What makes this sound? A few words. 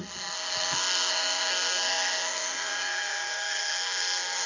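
hair clippers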